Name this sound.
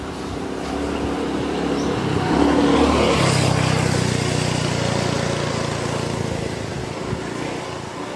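motor vehicle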